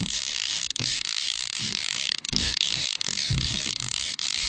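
Fishing reel ratcheting steadily as a big tope, hooked and staying deep, pulls against the line. A few dull knocks sound underneath.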